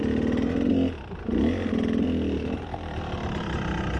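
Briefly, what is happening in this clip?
Enduro motorcycle engine under hard throttle on a rocky hill climb.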